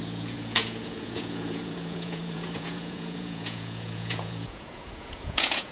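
Footsteps on rough, rocky ground: sharp, irregular clicks about once a second, with a louder cluster near the end. Underneath is a steady low hum that cuts off abruptly about three-quarters of the way through.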